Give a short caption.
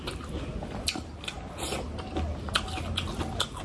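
Close-miked eating.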